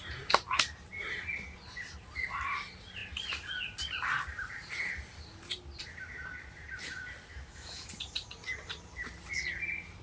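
Forest birds calling and chirping, with short repeated chirps and warbling notes. A sharp click sounds twice a little under half a second in.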